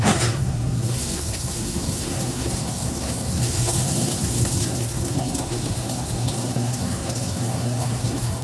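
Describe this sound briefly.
Water running hard from a tap into a kitchen sink.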